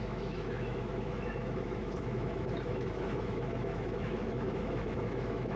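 A steady low hum and rumble, with a few faint small clicks partway through.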